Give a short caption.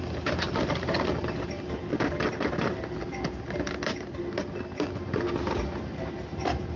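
Hard plastic collector case and bubble-wrap packing being handled: irregular clicks, taps and crinkling rustles.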